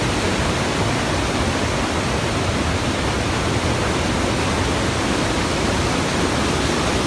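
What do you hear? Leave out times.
Fast mountain river rushing over boulders in whitewater rapids: a loud, steady, unbroken rush of water.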